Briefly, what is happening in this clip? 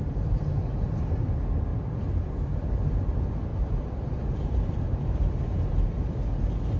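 A car driving steadily along a multi-lane road: a continuous low rumble of tyres on asphalt and engine, with no sudden events.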